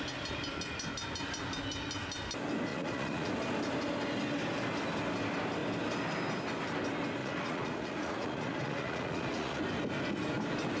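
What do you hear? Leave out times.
Double-stack intermodal container cars of a long freight train rolling past, their steel wheels clicking over the rails with a steady rumble and rattle.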